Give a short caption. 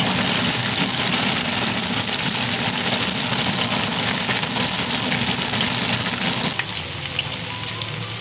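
Vegetable balls deep-frying in a wok of hot oil, the oil sizzling loudly and steadily as the batter cooks.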